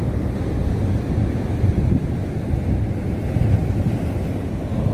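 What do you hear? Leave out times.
Rough sea surf breaking and washing over rocks, a steady rush, with wind buffeting the microphone.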